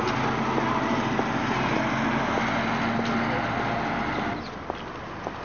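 A truck's engine running as it drives past on the road, a steady low hum with traffic noise that drops off about four and a half seconds in.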